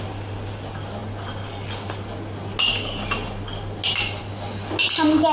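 Kitchen utensils clinking against dishes: a few sharp, separate clinks a second or more apart. A high-pitched voice starts near the end.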